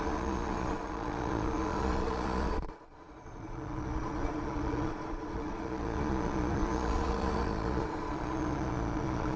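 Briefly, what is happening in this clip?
Freightliner semi's Detroit Diesel engine pulling through the gears of a 13-speed manual transmission, heard from inside the cab. The engine drone drops out briefly several times at the shifts and picks back up at a new pitch, with a turbocharger whistle rising and falling over it.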